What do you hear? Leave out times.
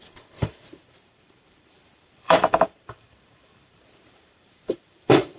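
Pencil scratching on drawing paper in short separate strokes.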